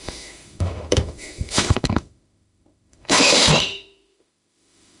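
Cordless NEU Master staple gun firing once, a loud snap about three and a half seconds in, after a few lighter clicks of handling. No nail comes out: the gun fires but fails to drive a nail.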